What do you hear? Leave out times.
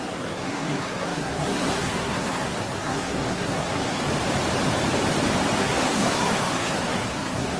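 Gulf of Mexico surf breaking and washing up the beach.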